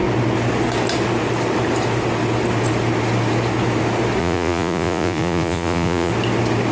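Lemons being squeezed by hand over a metal strainer, with soft squishing and liquid sounds, a few light clicks about half a second in and a sharper one near the end, over a steady low hum.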